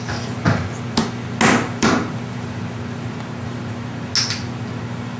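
A baby slapping her hands on a wooden table top: a handful of sharp smacks, the loudest about one and a half seconds in, and a last one a little past four seconds.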